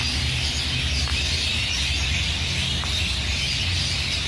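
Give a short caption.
Continuous outdoor nature ambience: dense, high-pitched chirping over a low rumble, steady throughout.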